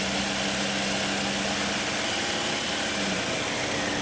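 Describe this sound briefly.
Car engine held at a fast idle of about 2,000 rpm with its mass airflow sensor unplugged, running in the computer's default fuel mode.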